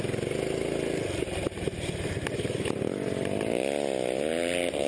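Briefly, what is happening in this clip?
Motorcycle engine heard from onboard while riding, running steadily under throttle. Its pitch swings up and down quickly several times.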